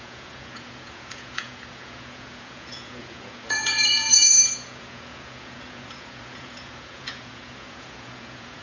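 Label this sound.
hand tools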